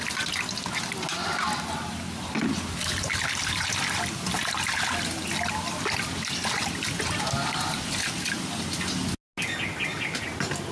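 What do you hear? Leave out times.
Water splashing and sloshing in a metal basin as hands wash tomatoes and cilantro.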